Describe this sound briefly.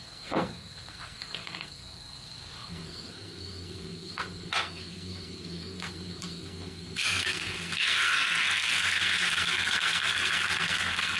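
An egg frying in a small skillet.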